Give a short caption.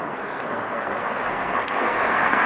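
A vehicle passing by.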